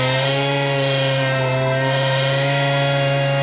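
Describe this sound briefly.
Husqvarna 576 XP two-stroke chainsaw with a 32-inch bar running hard under load, ripping lengthwise through a red oak log in an Alaskan chainsaw mill, its pitch wavering slightly with the load.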